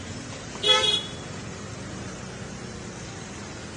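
A vehicle horn gives one short toot about a second in, over a steady hum of street traffic.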